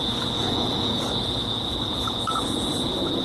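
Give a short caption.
Night chorus of insects and frogs: a steady high-pitched insect drone.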